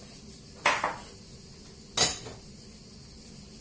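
Two sharp metallic knocks about a second and a half apart, the second the louder, as a stainless steel mesh sieve is handled against a mixing bowl before sifting.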